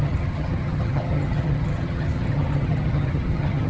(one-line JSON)
{"title": "Taipei, Taiwan - in the MRT train", "date": "2012-10-28 16:53:00", "latitude": "25.14", "longitude": "121.49", "altitude": "12", "timezone": "Asia/Taipei"}